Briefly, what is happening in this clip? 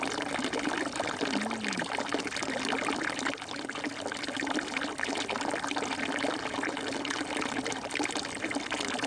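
Steady rush of running water, an unbroken even hiss.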